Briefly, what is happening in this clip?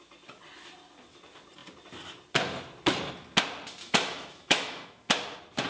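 Repeated sharp blows on the sheet-steel rear quarter panel of a Jeep Cherokee XJ as it is folded over along its crease.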